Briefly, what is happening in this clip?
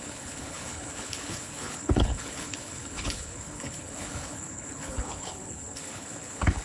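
Insects droning in a steady high-pitched tone, broken by a few dull knocks.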